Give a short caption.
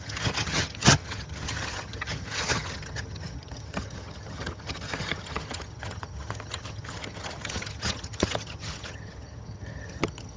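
Dry leaf litter and grass rustling and crackling as they are handled close to the microphone.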